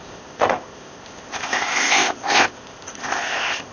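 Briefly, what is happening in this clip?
Cotton work glove rubbing a polisher's metal gear housing in quick back-and-forth wiping strokes.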